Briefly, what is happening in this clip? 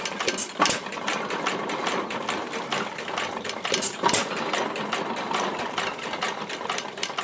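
1918 Baker Monitor 1¼ hp single-cylinder upright engine running and driving a Beatty water pump.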